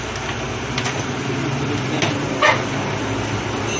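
Steady low mechanical hum with several light clicks and taps over it, the sharpest about two and a half seconds in.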